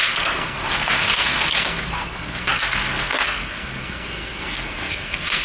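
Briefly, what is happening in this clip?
Scissors snipping and foam tube protectors and plastic wrap rustling and crinkling as packing is cut and pulled off a bicycle frame, with scattered sharp clicks and snaps.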